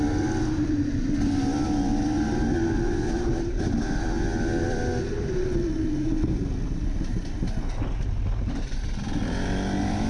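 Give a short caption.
Enduro motorcycle engine under way, its revs climbing and dropping again and again as the rider accelerates, shifts and backs off, over a steady rushing noise.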